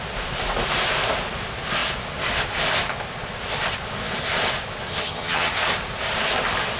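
Baggy cargo pants' fabric rustling as the wearer shifts and squats, in several brief swishes over a steady hiss.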